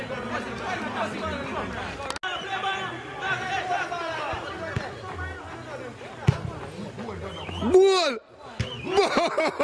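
Several voices talking over one another, with one loud drawn-out call that rises and falls about three-quarters of the way in, followed by a run of quick short syllables.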